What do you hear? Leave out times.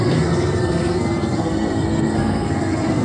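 A diesel garden tractor engine running hard under load as it pulls a weight-transfer sled.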